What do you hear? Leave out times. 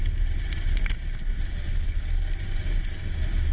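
Snowmobile engine running steadily while under way, heard from on board with a heavy low rumble that does not let up.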